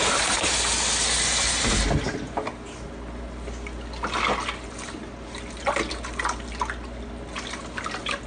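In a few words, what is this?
water tap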